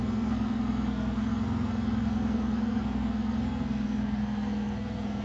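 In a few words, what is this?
car engine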